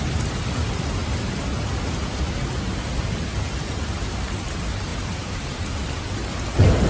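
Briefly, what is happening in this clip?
Heavy rain falling steadily, with thunder.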